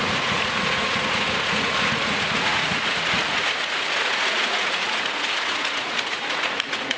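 Arena crowd applauding, the dense clapping thinning to more separate, distinct claps in the last few seconds.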